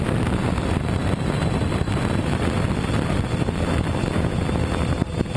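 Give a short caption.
Octocopter's electric motors and propellers droning steadily in flight, heard from the camera on board, with wind buffeting the microphone.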